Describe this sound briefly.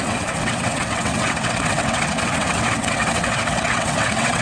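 Two Bristol Hercules 14-cylinder sleeve-valve radial aero engines running together with their propellers turning, a loud steady engine noise.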